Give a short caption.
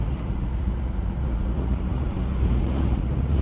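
Wind rushing over the microphone while riding a motor scooter: a steady low rumble that does not let up.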